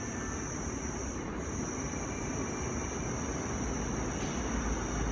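Subway train approaching an underground station platform behind platform screen doors: a steady rumble of wheels on rail that grows gradually louder.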